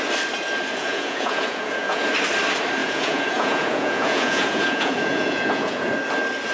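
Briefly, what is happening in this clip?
Freight cars, tank cars and autoracks, rolling past at close range: steel wheels rumbling on the rail with frequent clicks over the joints and a thin steady whine.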